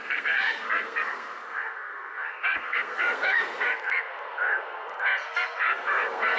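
A flock of thick-billed parrots calling: many harsh, overlapping squawks, each rising and falling in pitch, several a second.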